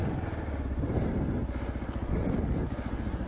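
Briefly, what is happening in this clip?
Dual-sport motorcycle engine running steadily while the bike is ridden over a rough, rocky dirt trail, with uneven surges in the engine note.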